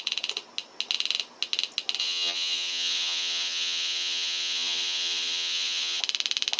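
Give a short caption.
Small speaker driven by a two-transistor NPN/PNP relaxation oscillator (a Forrest Mims audible light probe), with a 1 megohm resistor in place of the photoresistor. It sputters on and off in short bursts as the resistor is pushed into the breadboard.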